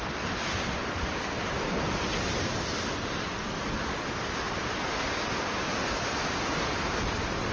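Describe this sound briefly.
Ocean surf breaking and washing over lava rocks, a steady rushing wash, with wind buffeting the microphone.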